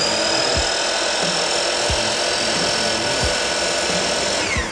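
Compound miter saw motor running at full speed with a steady high whine while cutting crown molding, then winding down with a falling pitch near the end.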